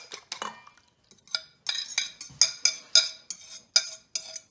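A metal fork clinking against a ceramic plate as it scrapes beaten eggs out into a mixing bowl. A quick run of clinks is followed by a short pause about a second in. Then comes a steady series of ringing clinks, about four or five a second, that stops shortly before the end.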